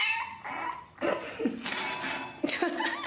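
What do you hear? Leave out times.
A puppy whining and yipping.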